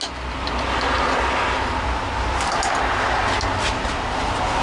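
Small hard clicks and taps from handling a plastic flux bottle and its screw cap on a workbench. One sharp click comes just after the start, and a few fainter clicks follow a couple of seconds later, over a low steady hum.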